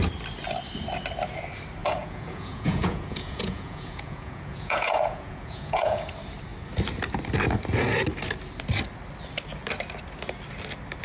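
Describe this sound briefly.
Cardboard shipping box being handled and opened by hand: irregular scraping, rustling and knocks as the packed food grinder is unpacked.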